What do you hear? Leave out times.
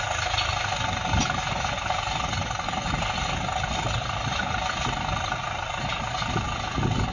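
Tractor engine running steadily under work.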